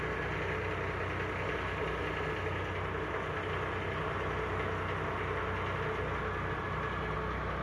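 Fishing boat's engine running steadily with a low, even hum, heard on board.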